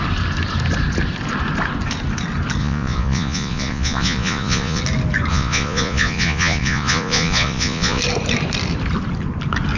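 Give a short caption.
Remote-controlled electric kayak motor switched on and off.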